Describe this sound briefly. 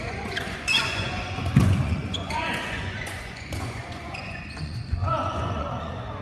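Badminton play in a large hall: rackets striking a shuttlecock in sharp clicks, repeated throughout, with thuds of players' feet on the court.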